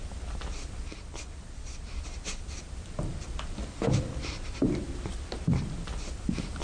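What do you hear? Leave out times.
A door creaking slowly on its hinges.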